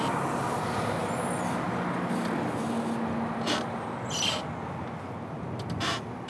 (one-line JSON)
{"title": "Binckhorst, L' Aia, Paesi Bassi - Crackling flag", "date": "2013-03-14 00:55:00", "description": "A flag crackling and traffic. Recorded with Zoom H2n in mid/side mode.", "latitude": "52.06", "longitude": "4.34", "altitude": "2", "timezone": "Europe/Amsterdam"}